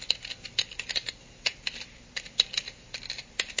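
Computer keyboard typing: a run of quick, irregular key clicks.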